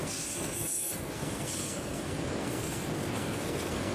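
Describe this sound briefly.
Autorack freight cars of a CSX train rolling past over a level crossing, their wheels clattering steadily on the rails.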